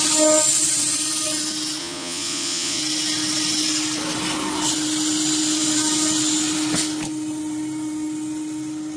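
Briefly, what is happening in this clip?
A PrintNC Pro CNC router milling 6061 aluminium with an end mill: a steady spindle whine over the high hiss of the cut.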